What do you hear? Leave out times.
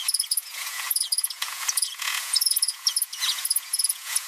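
A metal hand tool scraping and trimming formica laminate along slots in a laminated shelf board, in irregular runs of short squeaky strokes over a steady hiss.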